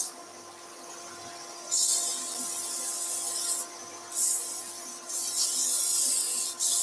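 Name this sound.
lathe sanding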